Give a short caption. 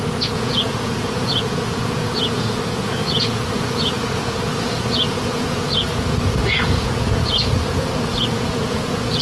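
Honey bees from a colony disturbed by a hive cutout, buzzing in a steady, dense hum.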